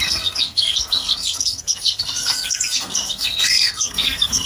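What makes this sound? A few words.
canary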